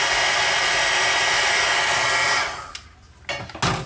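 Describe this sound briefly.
Handheld craft heat gun blowing steadily as it heats a store receipt to darken it: an even rush of air with a faint high whine.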